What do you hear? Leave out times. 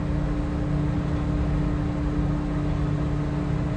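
Boat's outboard motor running at a steady speed with the boat under way, a constant drone with a steady hum over low rumble.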